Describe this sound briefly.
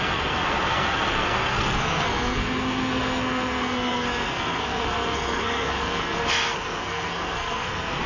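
Heavy diesel engine of earthmoving machinery running steadily, its pitch drifting slightly up and down with the load.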